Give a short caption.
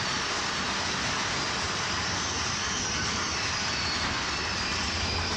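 Mine-train roller coaster running along its track, a steady loud rumbling noise of the train in motion.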